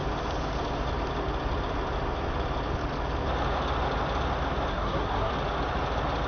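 Wheeled armoured personnel carrier's engine running steadily, a constant low rumble with no change in speed.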